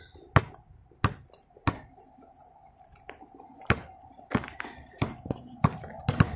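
A basketball being dribbled on a hard track surface: sharp bounces a little over half a second apart, about four, a pause of about two seconds, then a faster run of bounces near the end.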